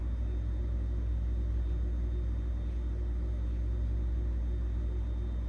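Steady low hum with a faint hiss: room background noise, without distinct sounds on top.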